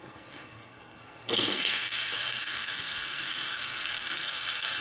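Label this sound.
frying onions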